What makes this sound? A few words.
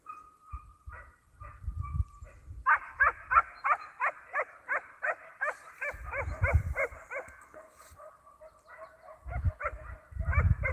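hound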